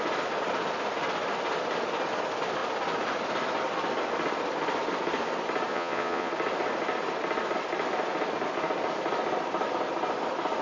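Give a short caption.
Machinery of a pasteurization line for pouch-packed pickled vegetables running steadily: conveyors and stainless tanks making a continuous din, with a couple of faint steady whining tones over it.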